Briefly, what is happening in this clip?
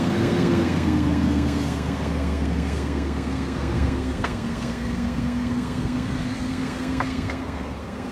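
Waste Management automated side-loader garbage truck working the bins: its diesel engine runs steadily.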